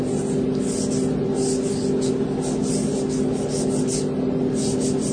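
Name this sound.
hands rubbing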